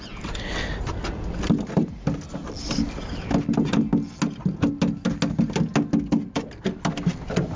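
A freshly landed redfish (red drum) flopping on a fiberglass boat deck: a fast, irregular run of slaps and knocks. Through the middle of it comes a low pulsing croak in short runs, the drumming call that red drum make when taken from the water.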